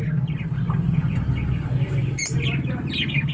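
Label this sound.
lovebird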